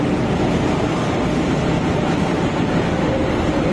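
Steady, loud engine and machinery noise inside a ferry's enclosed steel vehicle deck, with a few faint held tones under the noise.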